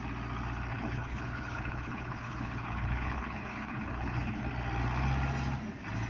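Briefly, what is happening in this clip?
Tractor diesel engine labouring under a heavy trolley load of sugarcane, a steady low drone that grows louder as it comes closer.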